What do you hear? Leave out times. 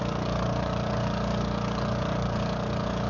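Outrigger boat's engine running steadily under way.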